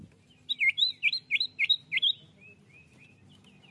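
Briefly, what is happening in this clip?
Common iora (cipoh) singing.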